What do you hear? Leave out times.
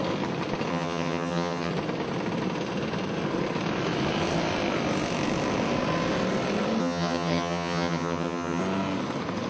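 Several motor scooter engines running together.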